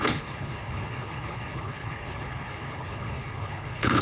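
A frying pan scrapes briefly on the metal grate of a gas range shortly after the start, over a steady low rumble.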